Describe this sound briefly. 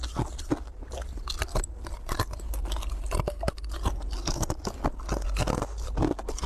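Someone biting and chewing chunks of frost-covered ice: dense, crisp crunches one after another, with a steady low rumble underneath.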